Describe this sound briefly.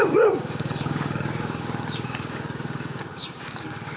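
Dogs barking in short single barks.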